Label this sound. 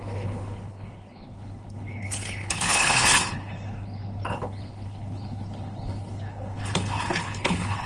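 peanuts in pan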